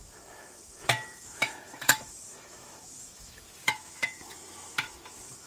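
Metal rotisserie spit and prongs clinking against a stainless steel tray while being pushed through a whole chicken: about six sharp clinks in two clusters, some ringing briefly.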